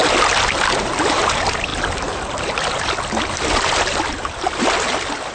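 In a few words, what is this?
lake waves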